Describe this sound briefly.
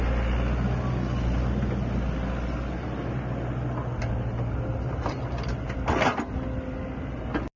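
Sany SY55C mini excavator's diesel engine running steadily while the boom and bucket are worked.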